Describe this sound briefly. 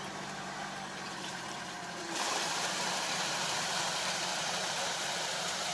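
Farm tractor's diesel engine running steadily while pulling a rotary puddling harrow through a flooded rice paddy, slowly fading as it moves away.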